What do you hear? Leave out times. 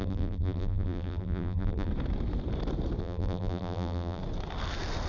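Wind buffeting a GoPro's microphone: a steady, loud rumble.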